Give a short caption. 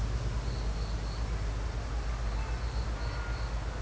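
Outdoor ambience.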